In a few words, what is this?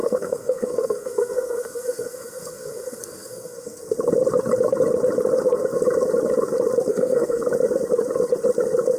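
scuba regulator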